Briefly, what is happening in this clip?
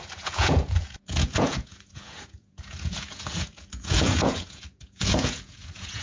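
Chef's knife (Samura Damascus) cutting through a raw head of white cabbage against a cutting board: a series of crisp, crunching cuts at an uneven pace, with short pauses between.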